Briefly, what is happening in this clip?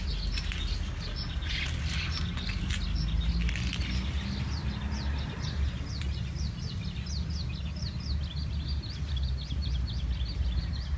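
Outdoor garden ambience.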